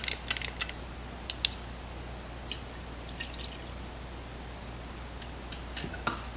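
A few faint clicks of a utensil stirring cornstarch-and-water slurry in a small plastic cup, then the slurry poured into the Instant Pot's stainless inner pot over the chicken and liquid.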